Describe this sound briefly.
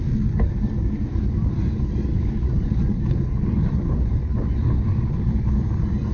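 Steady low rumble of wind buffeting the microphone of a camera moving with a cyclocross bike, with a few faint knocks.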